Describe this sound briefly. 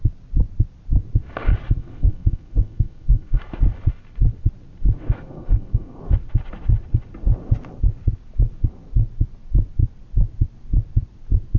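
A human heartbeat heard close up through a stethoscope with a lavalier mic: fast, irregular low thumps after a large dose of caffeine, at rest. A few brief rustling noises come and go over the beats.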